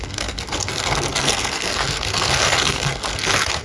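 Clear plastic bag crinkling and rustling as small bags of diamond-painting drills are packed into it and the plastic is folded around them. Faint at first, then a steady crinkling from about half a second in.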